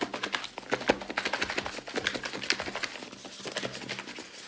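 Pasta salad with dressing being shaken inside a closed, lidded fibre takeaway bowl. The contents rattle and slap against the walls and lid in a rapid, irregular patter of taps.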